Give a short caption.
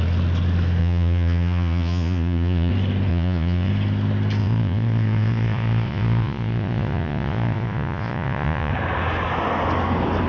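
Road traffic.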